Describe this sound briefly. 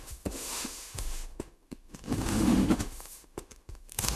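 Handheld box cutter slitting the packing tape on a cardboard shipping box, with tape tearing and cardboard rustling in several short bursts.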